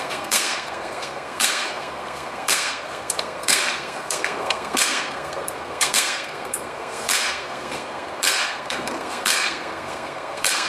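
KWA M9 gas blowback airsoft pistol firing about eleven single shots, roughly one a second, each a sharp crack, with fainter clicks between. The shots run about 260 to 270 feet per second on a can of gas that is running low.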